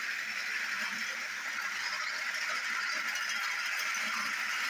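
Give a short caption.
Two motorized toy trains running on a loop of plastic track: a steady whir of small electric motors and gears with faint clicking, slowly swelling and fading as the trains come nearer and go farther away.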